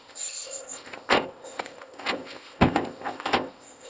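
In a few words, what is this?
plastic trim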